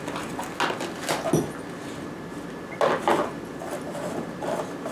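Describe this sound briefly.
A dog chewing and tearing at a small cardboard box.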